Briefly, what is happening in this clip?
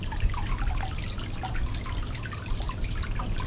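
Egg omelette frying in oil on a black iron griddle, crackling and spitting steadily over a low hum.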